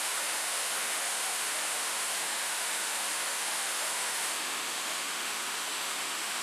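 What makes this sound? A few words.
stream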